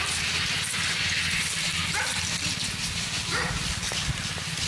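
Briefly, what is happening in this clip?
Dry fallen leaves rustling and crunching in short scattered bursts as a small dog sniffs and moves through them, over a steady low rumble.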